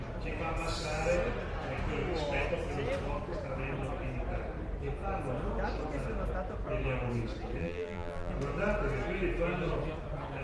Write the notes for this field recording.
hearing to political propaganda while eating fishes, (not)understanding is not so minor part of tasteful pleasure of eating at this public gathering, project ”silent spaces”